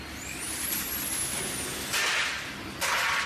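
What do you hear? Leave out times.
Pneumatic press of a radio-frequency PVC welding machine.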